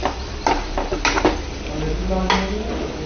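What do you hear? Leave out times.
Steel spoon stirring diced potatoes frying in oil in a steel pan: irregular sharp clinks and scrapes against the pan, about nine in all, over a sizzle of frying.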